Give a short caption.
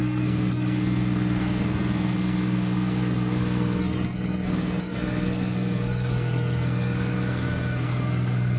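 Clayson 1545 combine harvester's engine running steadily at working speed as the machine moves.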